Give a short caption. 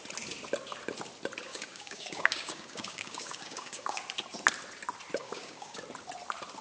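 A chorus making scattered mouth clicks, pops and short squeaks that overlap at random with no steady pitch or beat, part of a text-score vocal piece evoking sounds of the ocean floor.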